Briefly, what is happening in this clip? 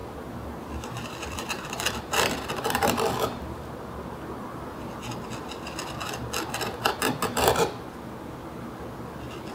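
Hand carving chisel cutting grooves into walnut.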